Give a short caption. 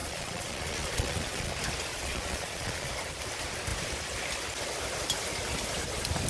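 Heavy rain falling steadily, a dense hiss with scattered sharp ticks of drops striking nearby surfaces.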